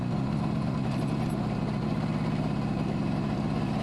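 Suzuki GT250's air-cooled two-stroke parallel-twin engine running steadily while the motorcycle is ridden along.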